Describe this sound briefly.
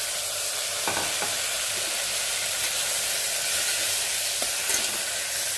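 Marinated chicken pieces sizzling steadily in hot mustard oil in a pressure cooker, with a few light scrapes and knocks of a steel spatula as they are stirred.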